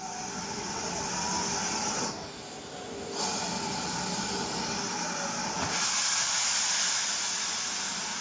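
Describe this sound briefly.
Steam locomotive standing with a steady hiss of escaping steam.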